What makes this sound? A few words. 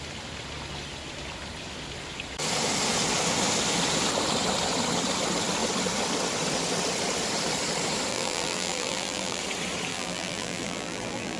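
water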